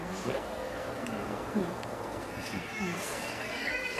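A few short wordless vocal sounds, each a brief pitch glide, with gaps between them.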